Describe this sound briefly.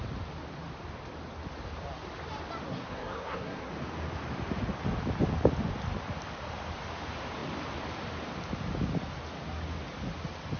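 Small waves breaking and washing up on a sandy, rocky shore, with wind buffeting the microphone in low thumps.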